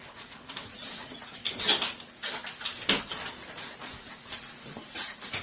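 Whippet puppies eating together from a shared metal bowl: lapping, chewing and shuffling in wood shavings, with scattered sharp clicks.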